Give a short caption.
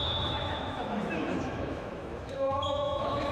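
A futsal ball being kicked and bouncing on a wooden sports-hall floor, with players' shouts echoing through the large hall.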